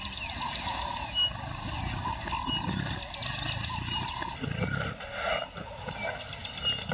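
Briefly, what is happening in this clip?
Lioness calling.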